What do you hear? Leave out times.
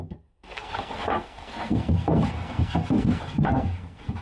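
Cedar boards knocking and clattering against a wooden shelf frame as slats are laid and shifted into place, with wood rubbing on wood.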